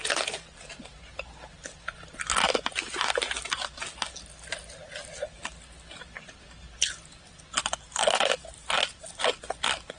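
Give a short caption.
A person chewing dry, uncooked instant ramen noodles close to the microphone: irregular clusters of crisp crunches, with quieter gaps between them.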